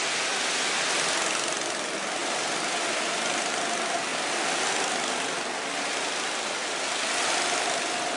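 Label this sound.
go-kart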